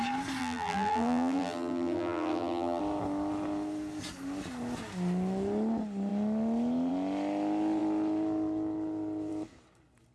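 Nissan Silvia S13 drift car's engine revving hard while the car drifts with its rear tyres spinning and squealing. The engine's pitch swings up and down several times, then climbs and holds high. The sound cuts off suddenly near the end.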